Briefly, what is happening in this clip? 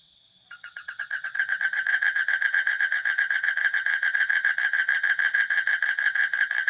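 A toad calling in long, rapid pulsed trills.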